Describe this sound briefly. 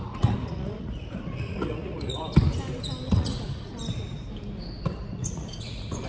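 Basketball game sounds on a hardwood court in a large, echoing sports hall: the ball bouncing in repeated sharp knocks, brief high squeaks from the players' shoes, and indistinct shouts from the players.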